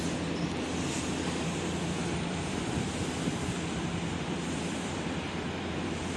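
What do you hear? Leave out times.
Odakyu 8000-series electric train standing at a station platform just after arriving, its onboard equipment humming steadily. There is a low drone and a few faint steady tones under a constant wind-like rush.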